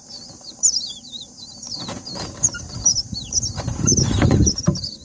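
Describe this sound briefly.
Common myna nestlings giving rapid, high-pitched begging chirps without a break.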